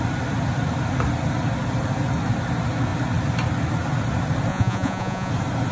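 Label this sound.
machine hum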